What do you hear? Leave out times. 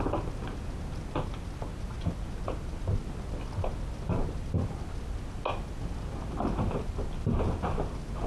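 Irregular soft knocks, taps and rustles of people moving about and handling things in a small room.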